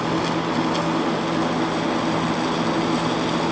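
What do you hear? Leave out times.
DC TIG welding arc on a cast iron compressor head with nickel filler rod.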